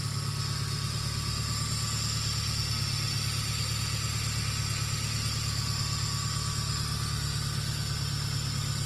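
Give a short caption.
Hyundai Genesis Coupe 2.0T's turbocharged four-cylinder engine idling steadily, with no revving.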